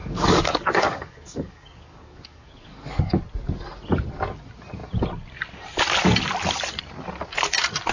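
A small hooked northern pike thrashing and splashing at the surface as a landing net scoops it out of the water, in a run of irregular splashes and sharp knocks.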